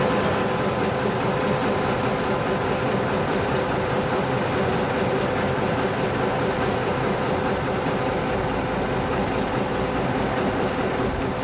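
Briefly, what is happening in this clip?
Old electric locomotive at a station: a steady hum with several held tones from its running equipment.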